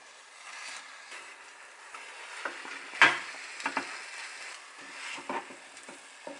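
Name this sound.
frying pan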